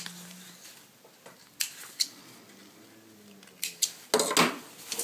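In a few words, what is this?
sewing machine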